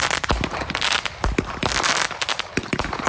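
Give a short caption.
A 16-shot, 200-gram daytime gender-reveal smoke cake firing a rapid, irregular string of sharp shots, with crackling from the smoke tails.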